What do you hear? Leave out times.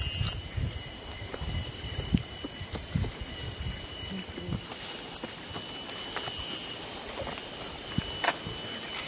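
Rainforest ambience: a steady high insect drone, with scattered rustles and footfalls on dry leaf litter.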